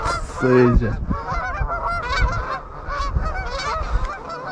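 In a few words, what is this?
geese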